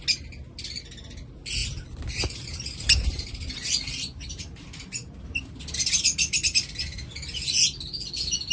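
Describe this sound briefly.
A flock of small caged parrots, lovebirds among them, chirping and chattering almost without pause in a dense, high-pitched twittering.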